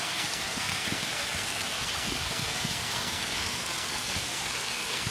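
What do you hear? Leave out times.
Running water, a steady even splashing like a small stream or fountain.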